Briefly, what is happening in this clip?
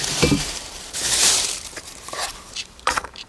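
Rustling of clothing and handling noises as a small bottle and cup are handled at a small table.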